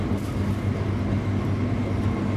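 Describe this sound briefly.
Steady low machine hum.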